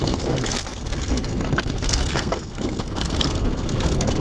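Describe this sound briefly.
Downhill mountain bike riding over loose scree and rock: tyres crunching on stones and the bike rattling and knocking over the bumps, with wind buffeting the microphone.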